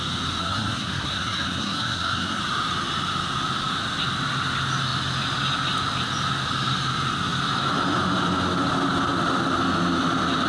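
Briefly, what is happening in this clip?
Twin turboprop engines and propellers of an ATR 72-600 running on the runway: a steady drone with a fixed whine.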